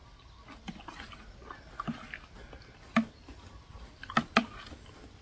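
A person eating curry with a spoon, chewing softly. A metal spoon clinks against the ceramic bowl about three times in the second half.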